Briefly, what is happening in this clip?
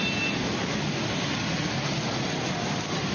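Motorcycle and car engines running in slow traffic through floodwater, a steady din.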